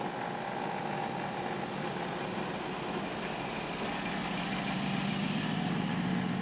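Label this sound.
SUV engine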